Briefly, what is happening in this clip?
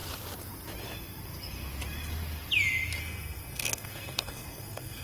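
Birds calling in woodland.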